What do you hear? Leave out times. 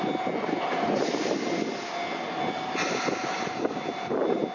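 Sotetsu 8000 series electric train at a station platform.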